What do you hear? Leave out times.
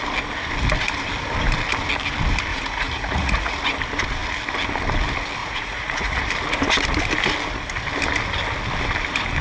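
Mountain bike descending dirt singletrack at speed: wind buffeting the camera microphone in low rumbling gusts, over the rush of tyres on dirt and leaves, with frequent sharp clicks and rattles from the bike jolting over bumps.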